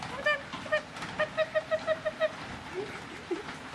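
Young kittens mewing: short, high, arching mews, a few scattered at first, then a quick run of about seven in a row near the middle.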